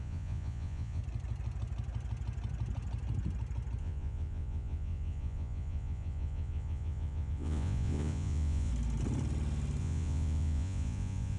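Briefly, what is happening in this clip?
Zündapp KS 601's flat-twin four-stroke engine idling with an even, steady beat.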